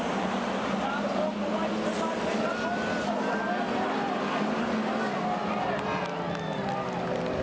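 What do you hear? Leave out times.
Several stock car engines running and revving as the cars lap a dirt oval, their pitches rising and falling and overlapping, with voices mixed in.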